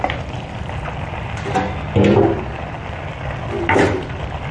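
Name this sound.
cooking utensils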